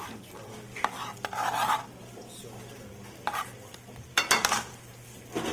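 Kitchen prep sounds: a knife and chopped tomatoes being handled on a plastic cutting board, scattered light clicks and knocks with two short scrapes, over a low steady hum.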